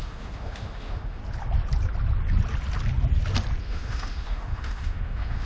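Wind buffeting the microphone in a low, gusting rumble that strengthens about one and a half seconds in, with small wavelets lapping and splashing against the rocky lakeshore.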